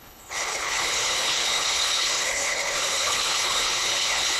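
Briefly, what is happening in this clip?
A valve being lapped into its seat in a VW 2-litre air-cooled cylinder head with coarse grinding paste. The lapping tool runs with a steady mechanical whir and grind and cuts out briefly a few times.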